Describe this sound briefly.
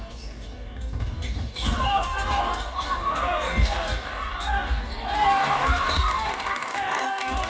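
Basketball game play on a hardwood court in a large echoing hall: the ball bouncing repeatedly, sneakers squeaking on the floor and players' voices calling out.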